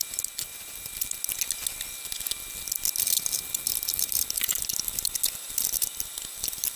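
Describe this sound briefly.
Shop cleanup.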